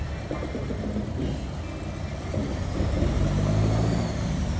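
Motor vehicles passing close by on a street, engines running, with one louder pass about three to four seconds in.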